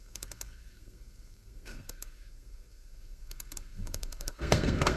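Typing on a computer keyboard: short bursts of key clicks with pauses between them. Near the end a louder, steady noise takes over.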